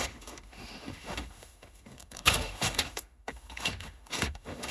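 Plastic wiring-harness connectors and dash trim being handled and unplugged: a string of clicks, knocks and rattles, loudest about halfway through, with a sharp click near the end.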